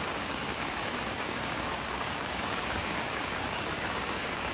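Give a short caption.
Steady rain falling on a wet paved lane and its puddles.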